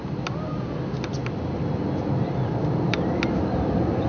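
Distant jet-engine rumble of the Boeing 747 carrying Space Shuttle Endeavour, growing steadily louder as the aircraft approaches.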